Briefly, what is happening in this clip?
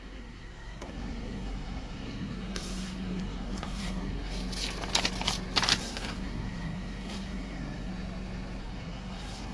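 Honda CR-V's 2.0-litre petrol four-cylinder idling with a steady low hum, heard from inside the cabin. Paper sheets rustle as they are handled now and then.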